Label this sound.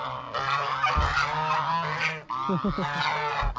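goose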